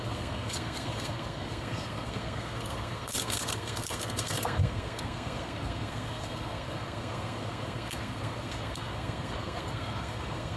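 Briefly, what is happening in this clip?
Small metal parts and tweezers clicking and tapping against a phone's plastic midframe and metal shield, scattered and irregular, over a steady low hum.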